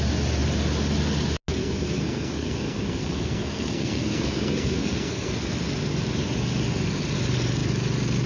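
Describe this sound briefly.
Road traffic passing: the engines of trucks, cars and motorbikes.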